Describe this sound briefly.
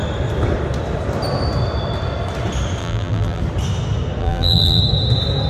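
Echoing sports-hall hubbub of indoor volleyball: players' voices, occasional ball thuds, and high squeaks of sneakers on the court floor.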